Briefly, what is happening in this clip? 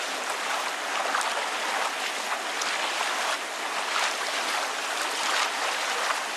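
Water lapping with rain falling: a steady, dense wash of small splashes that keeps an even level throughout.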